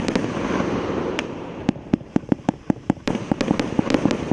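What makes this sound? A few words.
firework cake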